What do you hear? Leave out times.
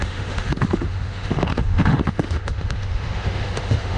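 2019 Duramax L5P 6.6-litre V8 turbodiesel pickup engine running as the truck creeps slowly toward and over the camera on the ground. A few knocks and bumps come first.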